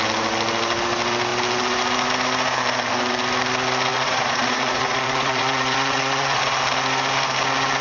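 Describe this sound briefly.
Bambino go-kart's small 50cc two-stroke engine heard on board through a lap.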